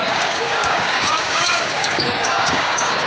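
Basketball being dribbled on a hardwood court, a few irregular bounces over the steady murmur of the arena crowd.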